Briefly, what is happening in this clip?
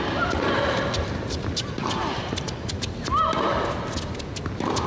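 A long tennis rally.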